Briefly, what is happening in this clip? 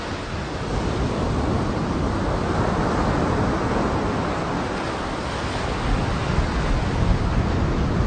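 Heavy surf.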